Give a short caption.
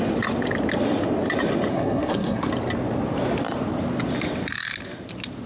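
Close handling noises: a steady rustle with small clicks.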